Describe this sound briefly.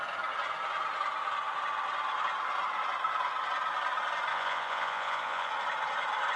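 Bachmann Class 47 model locomotive's Coastal DCC sound decoder playing a Class 47 diesel engine sound through two 20x20x7 mm megabass speakers as the loco runs under power.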